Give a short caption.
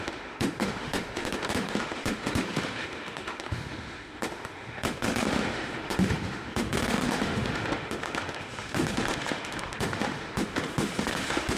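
Many fireworks going off at once.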